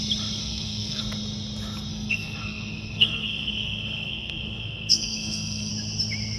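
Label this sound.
chimes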